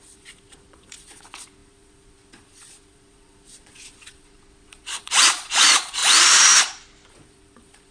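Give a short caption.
Bosch GSR 18-2-Li Plus 18 V cordless drill driver run with no load: a string of short trigger pulls, each spinning the chuck up briefly and stopping.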